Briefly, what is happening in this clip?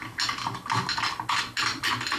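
Irregular small clicks and light taps of hardware being handled as thumb-screw jig knobs are spun down on quarter-20 bolts to clamp the blade guards onto the finger-joint jig.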